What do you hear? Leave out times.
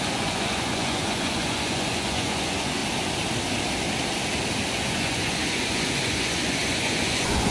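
Waterfall crashing steadily into a rocky pool, a loud, even rush of water heard up close.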